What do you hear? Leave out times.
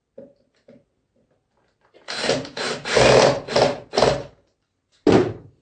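Cordless drill-driver driving screws into wood in several short bursts.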